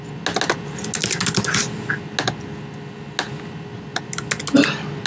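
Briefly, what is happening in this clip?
Typing on a computer keyboard.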